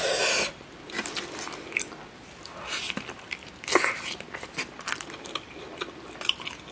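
Close-up chewing and biting into a big juicy burrito: small wet mouth clicks and smacks at an irregular pace. A second-long burst of noise comes near the start, and a louder bite-like burst a little past the middle.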